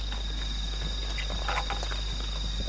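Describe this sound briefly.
A steady high-pitched drone of forest wildlife, with a few light knocks of hands on bamboo.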